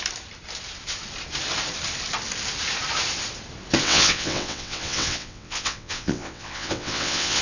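Packing material and a cardboard box rustling and crinkling as they are handled by hand, with scattered crackles and a louder rustle about four seconds in.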